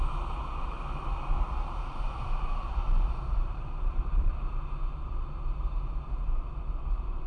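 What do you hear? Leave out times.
Steady road noise of a car being driven, heard from inside the cabin: a low rumble of engine and tyres on the road, even throughout.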